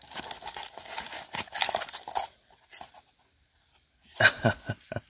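Plastic crinkling and rustling with small clicks as trading cards in plastic sleeves, top loaders and bags are handled. A pause of nearly two seconds follows, then a louder burst of handling noise near the end.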